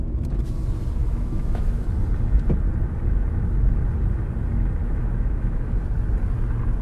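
Low, steady rumbling noise with no tune or voice, its energy mostly in the deep bass.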